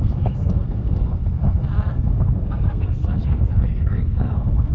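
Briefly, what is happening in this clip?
Wind buffeting the microphone of a camera up on a parasail, a steady low rumble, with faint voices now and then.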